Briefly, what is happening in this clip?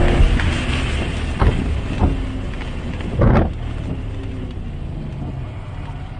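Lexus SC400's 4.0-litre V8, heard inside the cabin at track speed.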